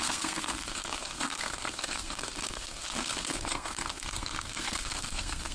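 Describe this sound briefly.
Plastic bait-liquid pouch crinkling and crackling as it is squeezed and handled over a bucket of groundbait.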